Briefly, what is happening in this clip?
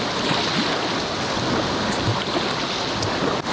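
Steady rushing and splashing of river water close to the microphone.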